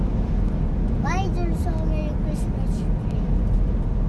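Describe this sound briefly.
Steady low rumble of a car driving, tyre and engine noise heard inside the cabin.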